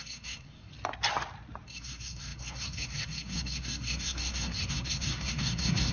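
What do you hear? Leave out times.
A thin metal rod being ground back and forth on a sharpening stone, in quick, even rasping strokes.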